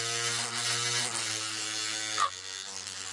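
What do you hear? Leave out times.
Handheld cordless hobby paint shaker's electric motor running, shaking a paint bottle clamped in its head, with a steady buzzing hum.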